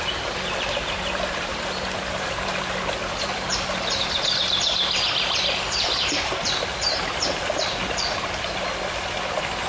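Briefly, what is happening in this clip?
A woodland brook running steadily, with a songbird singing over it in runs of quick repeated high notes.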